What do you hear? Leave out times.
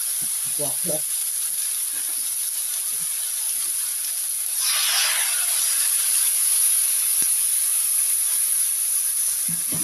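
Pork, garlic and red chillies sizzling in a wok as they are stir-fried.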